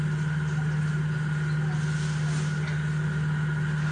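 An electric fan motor running with a steady low hum and a fainter high tone above it.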